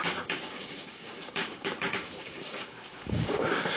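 Chalk writing on a blackboard: a faint string of short, sharp taps and scratches as the chalk strikes and drags across the board, forming words. A soft, low, muffled sound comes briefly near the end.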